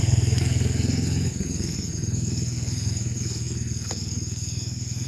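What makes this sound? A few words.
motorcycle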